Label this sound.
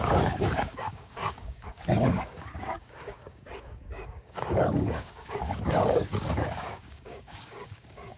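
dog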